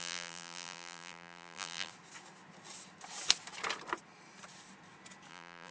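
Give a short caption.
Felt-tip marker drawn across paper in a series of short scratchy strokes as words are underlined.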